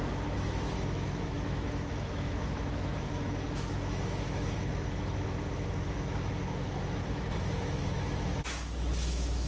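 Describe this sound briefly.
Semi-truck diesel engine idling with a steady low hum.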